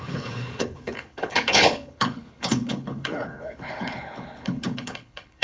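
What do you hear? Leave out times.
Metal lathe running with a steady hum while a part is turned down in the chuck.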